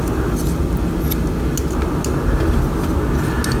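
A handful of faint, scattered clicks from the plastic joints and parts of a small Iron Factory transforming robot figure being turned and folded by hand, over a steady low hum.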